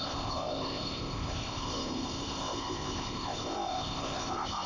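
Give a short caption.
Busy pedestrian street ambience.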